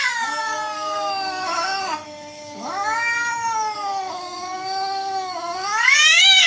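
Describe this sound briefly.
Two domestic cats in a fight standoff yowling at each other.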